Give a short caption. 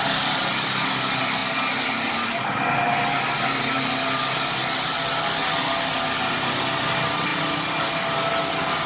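Lägler Hummel drum sander running and sanding rift red oak flooring: a loud, steady whir and hiss of abrasive on wood.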